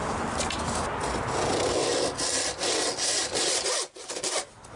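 Handsaw cutting a small piece of wood with quick back-and-forth strokes, which stop about four and a half seconds in.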